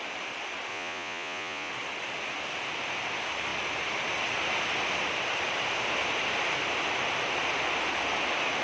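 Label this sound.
hiss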